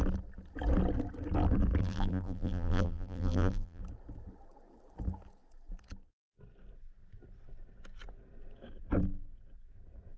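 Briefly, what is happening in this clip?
Muffled underwater sound picked up through a camera housing.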